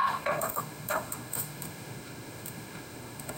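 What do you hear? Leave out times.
Light clicks and taps of metal on metal as an oiled piston in a ring compressor is worked into the cylinder bore of a Predator 420 engine.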